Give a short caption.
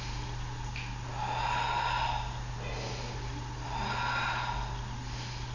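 A woman's breathing during a Pilates abdominal exercise.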